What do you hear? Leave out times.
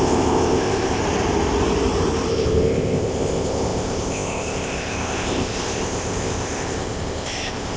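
Asphalt paver's engine and screed machinery running steadily with an even hum.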